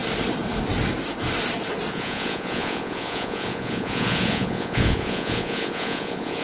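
Cloth duster rubbing chalk off a chalkboard: faint, quick back-and-forth scrubbing strokes that stop near the end.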